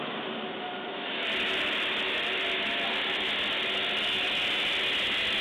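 Rotary swaging machine for cartridge heaters running with a steady mechanical hum. About one and a half seconds in it turns louder and harsher, with a hiss on top, while a thin rod is held in its spinning dies.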